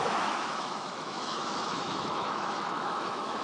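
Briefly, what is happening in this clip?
Vehicles passing close by, several in turn, in a steady loud rush of noise.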